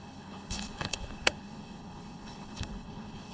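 A plate and cutlery being handled: a handful of light clicks and knocks, the sharpest about a second in.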